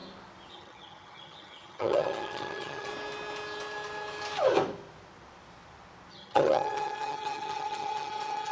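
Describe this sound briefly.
Stepper motor on the CNC-converted Rong Fu RF-45 mill jogging the head at fast jog rate: a pitched motor whine. Three moves are heard.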